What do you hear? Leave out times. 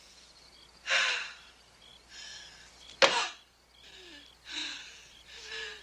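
A woman gasping, grunting and moaning, out of breath from chopping with an axe.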